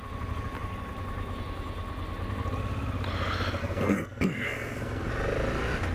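Honda Transalp 700's V-twin engine pulling away through a roundabout, getting louder as it accelerates, with a brief dip about halfway through, then easing off near the end.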